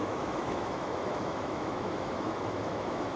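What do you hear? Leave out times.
Shallow mountain stream running over stones and pebbles, a steady even rush of water, with a few sharp clicks scattered through it.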